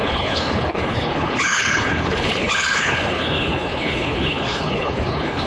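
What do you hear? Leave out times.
Songbirds chirping steadily, broken by four loud harsh bird calls.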